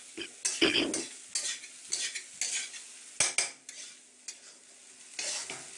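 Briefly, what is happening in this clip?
Metal spoon stirring and scraping rice fried with potato and onion in a steel kadhai, in irregular scrapes and knocks against the pan, over a faint frying sizzle.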